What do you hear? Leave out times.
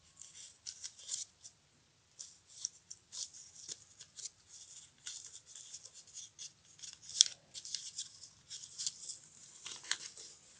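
Paper being handled and worked close by: irregular crisp crackles, rustles and clicks.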